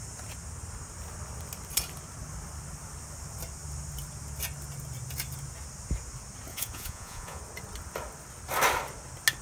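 Light clicks and knocks of metal baking-pan molds being handled on asphalt, with a louder short scrape about eight and a half seconds in. A steady high insect drone runs behind.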